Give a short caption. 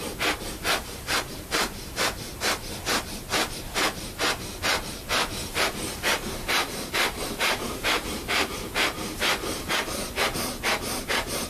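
Breath of fire.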